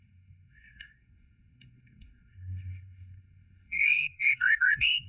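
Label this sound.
songbird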